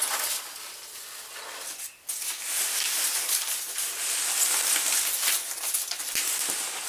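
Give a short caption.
A cardboard box being opened: a blade slits the packing tape and the flaps scrape and tear, with many short scrapes and clicks.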